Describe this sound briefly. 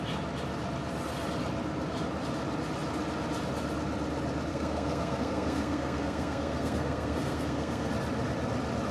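Norfolk Southern EMD GP38-3 diesel locomotive running at low throttle as it rolls slowly toward the listener, its engine steadily growing louder, with a few faint wheel clicks early on.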